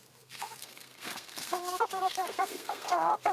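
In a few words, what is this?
chicken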